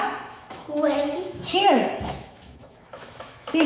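Short bursts of indistinct speech, with a quiet gap of about a second and a half in the middle and speech starting again near the end.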